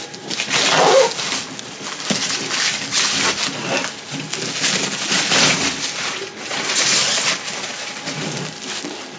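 Black plastic wrapping crinkling and rustling as it is peeled and pulled off a cardboard box, loudest in uneven spells.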